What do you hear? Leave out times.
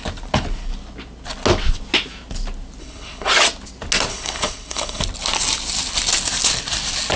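Plastic wrapping torn and crinkled as a sealed box of baseball cards is opened, with many light taps and clicks of cardboard being handled.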